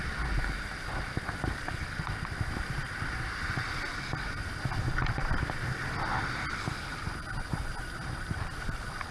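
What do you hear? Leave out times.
Zeda 80 two-stroke bicycle engine with a Thunder muffler running steadily under way, mixed with wind rush.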